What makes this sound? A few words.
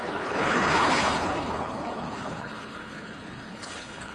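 road traffic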